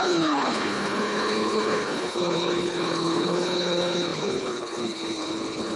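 Boat engine starting up with a quick rev that falls back, then running steadily, dropping to a lower speed about four seconds in. The engine is running but does not get the stuck boat moving.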